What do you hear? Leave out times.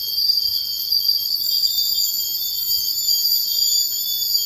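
Night-time insect chorus, a steady high-pitched trilling of many insects at once.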